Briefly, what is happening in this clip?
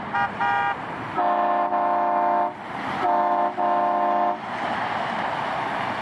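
Air train horns mounted on a bicycle, sounded in blasts: a few short, higher toots.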